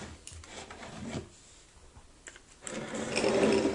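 Metal kitchen tongs and small glass bowls being handled on a table: a few light clicks, then about two and a half seconds in, a rubbing scrape that lasts just over a second.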